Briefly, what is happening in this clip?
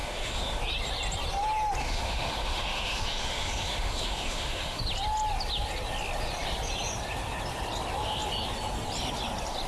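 Birds chirping, with a few short repeated calls.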